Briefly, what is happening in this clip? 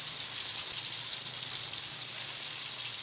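Masala-coated parrot fish pieces shallow-frying in hot oil in a pan.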